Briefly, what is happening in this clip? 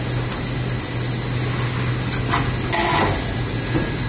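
Injection molding machine running with a steady low hum and hiss.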